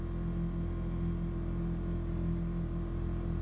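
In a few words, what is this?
UTV engine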